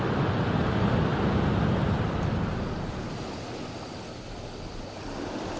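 Sea surf washing on a sandy beach, with wind on the microphone; it fades down through the middle and stays lower to the end.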